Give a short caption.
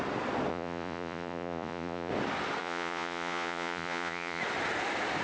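Small ocean waves breaking and washing up on a sandy beach: a steady rush of surf that swells briefly a couple of times.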